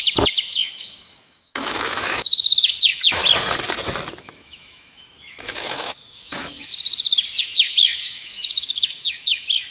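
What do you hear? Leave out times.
Small birds chirping and trilling throughout. Several rushes of grainy noise from sand and gravel being scooped and poured by hand.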